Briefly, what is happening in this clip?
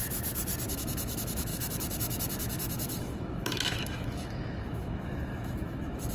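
Graphite pencil shading on paper: repeated back-and-forth hatching strokes scratching across the sheet.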